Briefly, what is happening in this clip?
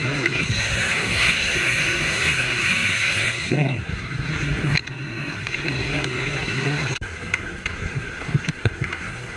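Fast rescue boat running at speed through waves: a steady engine drone under loud rushing water and spray against the hull, with a few abrupt changes where the sound jumps.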